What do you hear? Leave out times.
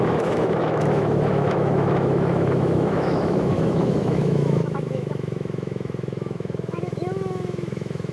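Motorcycle engine under way with wind buffeting the microphone.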